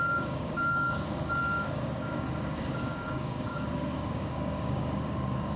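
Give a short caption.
Hitachi Zaxis 350LC excavator's diesel engine running steadily.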